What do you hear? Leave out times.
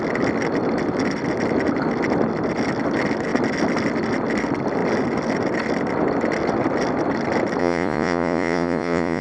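Steady muffled rumble of a ride along a tarmac road: tyre noise and wind on the microphone, with a few faint light rattles.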